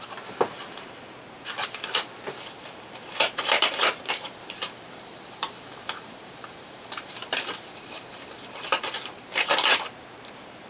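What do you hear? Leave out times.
A deck of tarot cards handled and shuffled by hand.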